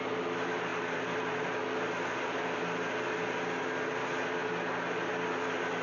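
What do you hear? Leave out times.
Electric rotary sander running steadily with a constant motor whine, its sanding disc working across the surface of a surfboard.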